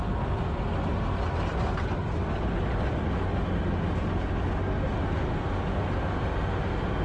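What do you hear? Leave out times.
1969 Volkswagen Baja Bug's engine heard from inside the cabin while driving off-road. It runs loud and steady, its pitch rising and falling as the revs change, over a continuous haze of road noise.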